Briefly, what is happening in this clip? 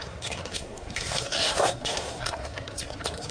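Close-miked mukbang eating sounds: a person biting and chewing a fried samosa dipped in sauce, with steady wet mouth clicks and crunching and a few louder bites.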